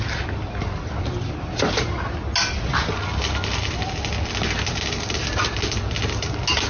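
Metal tongs and a slotted spatula clinking against a stainless steel steamer pot while boiled corn is turned in it: a handful of sharp, scattered clinks.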